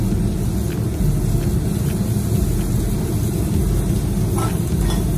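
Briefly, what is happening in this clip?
Prawns, scallops in the shell and shrimp skewers sizzling on a hot steel teppanyaki flat-top griddle, over a steady low rumble.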